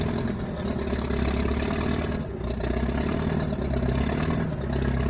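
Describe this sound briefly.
Case 1000D crawler dozer's engine running steadily.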